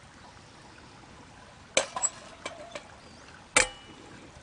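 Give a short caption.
Wood pellets poured into a Vargo titanium hexagon wood-gas stove.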